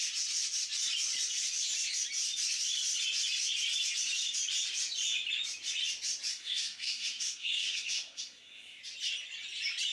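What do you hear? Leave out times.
A flock of budgerigars chattering and warbling nonstop in fast, scratchy runs of high chirps. This is the mating chatter of breeding budgies.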